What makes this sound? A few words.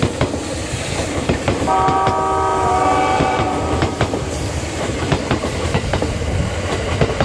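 train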